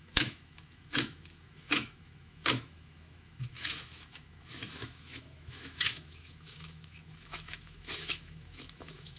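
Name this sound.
slime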